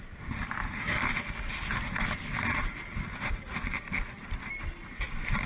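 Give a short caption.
Low, uneven rumble on an action camera's microphone, broken by a few sharp knocks and clicks.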